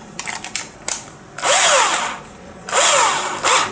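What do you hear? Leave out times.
Cordless drill run in three short bursts, each a motor whine that spins up and winds down, while its chuck is tightened onto a hole-saw bit. A few light clicks from handling the chuck come first.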